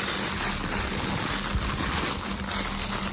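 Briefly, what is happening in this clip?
Thin plastic packaging crinkling and rustling, the grey poly mailer and the clear plastic bag around a hoodie, handled close to the microphone.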